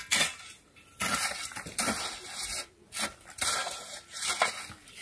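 Long-handled shovel scraping dry cut grass across hard, dusty ground: a faint, dry rustling scrape in repeated strokes, about one a second.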